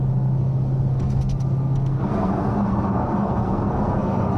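Dodge Charger Scat Pack's 392 (6.4-litre) HEMI V8 running under way with a steady low drone and road noise. A little over two seconds in, the note steps up to a higher pitch and sounds fuller.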